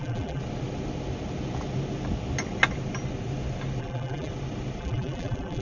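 Engine of a bucket-carrying machine idling steadily, with two short sharp clicks a little before halfway.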